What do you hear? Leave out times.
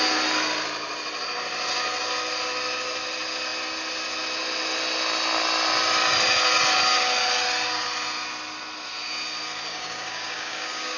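Radio-controlled scale Bell LongRanger helicopter on an Align T-Rex 600 flying: a steady, high-pitched whine of motor and rotor blades.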